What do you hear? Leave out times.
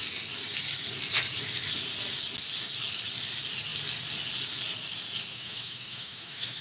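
Water spraying from a hose onto the plastic deck of a Ryobi electric lawnmower and splashing on wet concrete: a steady hiss and splatter that shifts as the spray moves.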